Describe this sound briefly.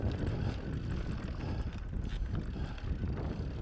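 Mountain bike clattering down a rocky trail: tyres, frame and drivetrain knocking and rattling over stone under a steady low rumble.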